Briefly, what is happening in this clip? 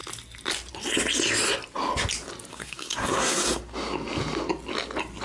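Close-miked eating sounds of a person chewing beef short rib meat and rice: wet, irregular chewing and lip-smacking.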